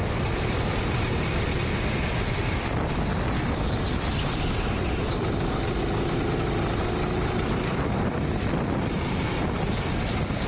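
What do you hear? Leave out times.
Onboard sound of a Sodi gasoline rental kart lapping a track: its small petrol engine runs hard, its note rising and falling through the corners and straights, under a dense, steady rush of noise.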